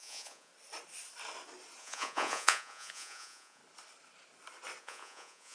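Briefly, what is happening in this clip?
Light scattered scratching and tapping of a cardboard toilet-paper tube as a cat paws and bites at it.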